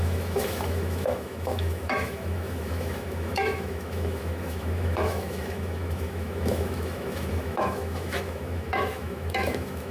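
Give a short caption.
Wooden spatula stirring and scraping chicken and vegetables in a metal pan.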